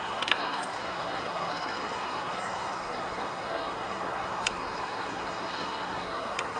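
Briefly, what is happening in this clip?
Outdoor ambience.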